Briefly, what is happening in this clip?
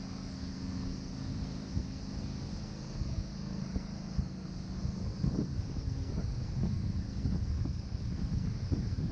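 Wind buffeting the microphone over the steady drone of a moving tour boat's engine and the rush of water along its hull.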